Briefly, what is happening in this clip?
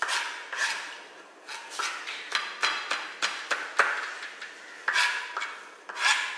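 Kitchen knife chopping garlic finely on a plastic cutting board.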